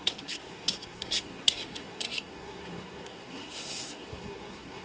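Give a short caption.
Knife peeling the hard rind off a wedge of kalabasa squash.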